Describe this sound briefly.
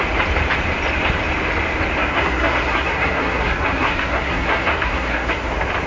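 Passenger train coaches rolling away over the rail joints and points.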